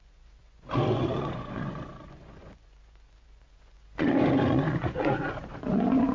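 The MGM logo lion roaring three times on an old film soundtrack: one roar about half a second in, then two louder roars back to back from about three and a half seconds in. A faint low hum runs underneath.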